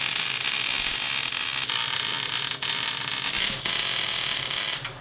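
Wire-feed welder arc crackling and hissing steadily as a sprocket is tack-welded to the engine shaft, cutting off sharply about four and a half seconds in.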